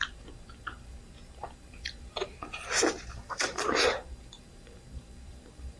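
A person biting into a whole peeled ripe mango and chewing the soft flesh, close to the microphone. There are a few small wet mouth clicks at first, then a louder cluster of juicy bites and chewing about three to four seconds in.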